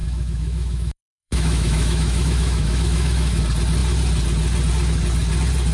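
Mazda RX-7 engine idling steadily at about 880 rpm, warm, with its electric water pump just switched on. The sound cuts out completely for a split second about a second in.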